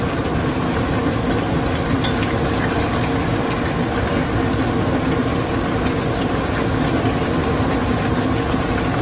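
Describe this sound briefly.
Mango talkari boiling hard in an uncovered aluminium pot on high heat as its cooking liquid boils down, with a spoon now and then scraping through the mango pieces. A steady hum runs underneath.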